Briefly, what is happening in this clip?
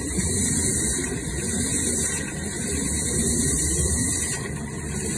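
High-pressure drain jetter spraying into a concrete drain pit as the jetting hose flushes a well-water drain line clogged with iron and calcium scale: water hissing and churning.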